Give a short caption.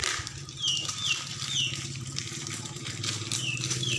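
A bird chirping: short falling chirps repeated in quick twos and threes.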